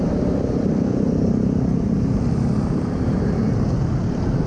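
A motorcycle being ridden along a road, heard from the rider's seat: a steady rumble of engine and riding noise.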